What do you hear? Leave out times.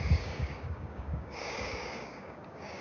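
Alaskan Malamute puppy sniffing and snorting with its nose in the dirt.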